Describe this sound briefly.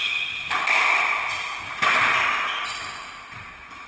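Squash rally.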